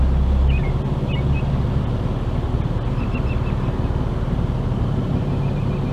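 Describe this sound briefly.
Wild songbirds singing in runs of short, quick, high chirped notes.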